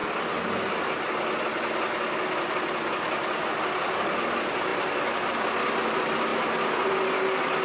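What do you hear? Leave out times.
Truck-mounted crane's engine running under load during a lift, held at raised revs that slowly sag.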